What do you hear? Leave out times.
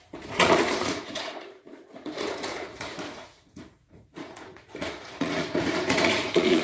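Clear plastic container being pushed, mouthed and knocked about on a floor by a Border Collie puppy: irregular bouts of noisy plastic clatter and scraping.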